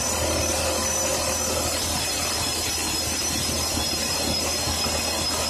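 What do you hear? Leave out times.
Excavator-mounted Roxar drifter, a hydraulic top-hammer rock drill, hammering and rotating steadily into hard granite. It makes a loud, continuous rattle with a high-pitched ringing edge over a low steady hum.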